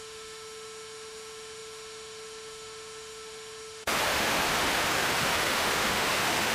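A steady mid-pitched tone over hiss, paired with glitching colour bars. About four seconds in, it cuts abruptly to loud, even TV static.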